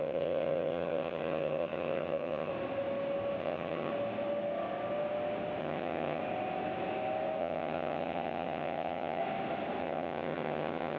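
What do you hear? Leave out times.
Keihan 9000-series electric train running, heard from inside the car.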